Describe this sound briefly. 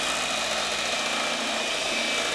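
Electric hand mixer running steadily at speed, a constant motor whine as its beaters whip cheesecake filling in a stainless steel bowl.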